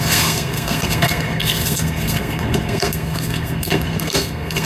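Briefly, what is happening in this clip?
Tarot cards being dealt from the deck and laid down on a table mat: irregular light taps and card snaps.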